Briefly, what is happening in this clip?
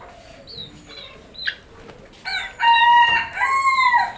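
Chickens.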